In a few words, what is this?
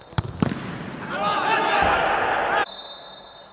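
futsal ball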